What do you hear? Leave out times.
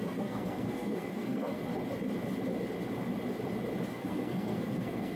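Aquarium sponge filter bubbling steadily, with a faint steady high tone underneath.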